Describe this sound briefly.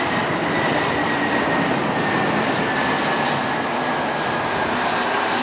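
Airbus A321 airliner's jet engines on final approach with landing gear down.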